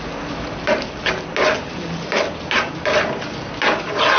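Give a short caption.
Spoon stirring a thick chicken and milk filling in a pan as it cooks down, in repeated swishing strokes with sharp clicks of the spoon against the pan.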